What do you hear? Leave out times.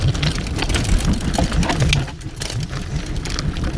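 Mountain bike riding over rough ground: a steady low rumble of wind and tyres on the microphone, with constant rattling and clicking from the bike's chain and parts.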